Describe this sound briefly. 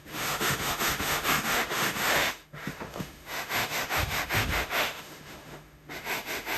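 Bristle clothes brush scrubbing the sheepskin leather of a Schott B-3 flight jacket in rapid back-and-forth strokes, its first brushing before oiling.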